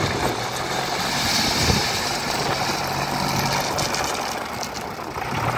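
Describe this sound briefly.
Diesel engine of a JCB 3DX backhoe loader running and working under load, its note rising and falling.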